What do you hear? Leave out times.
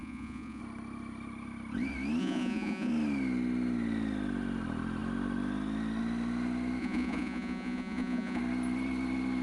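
Triumph Tiger 800 XCx's three-cylinder engine running as the motorcycle rides a dirt road. The note holds steady.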